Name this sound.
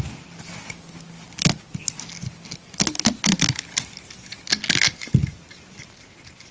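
rubber-band loom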